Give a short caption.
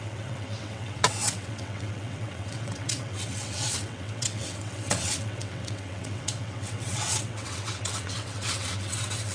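Kitchen knife cutting mango on a plastic cutting board: scattered taps and scrapes of the blade against the board.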